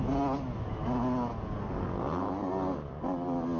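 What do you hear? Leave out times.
Dirt bike engine, heard close from a camera mounted on the bike, revving hard and dropping back over and over as the rider accelerates, shifts and rolls off the throttle around the motocross track.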